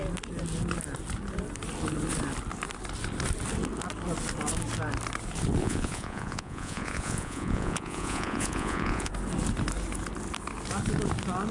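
Indistinct voices, with scattered clicks throughout.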